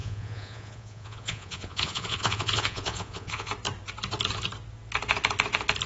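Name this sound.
keyboard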